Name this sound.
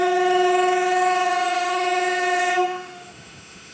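train horn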